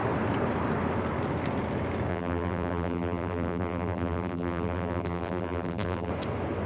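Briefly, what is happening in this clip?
Steady highway traffic noise.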